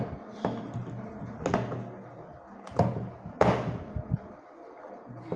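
Metal poster-colour tin and small plastic paint jars handled on a wooden table: a few sharp knocks and clicks as the tin lid is shut and the tin is moved, with a softer rubbing sound near the end.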